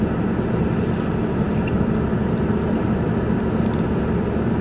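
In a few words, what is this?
car engine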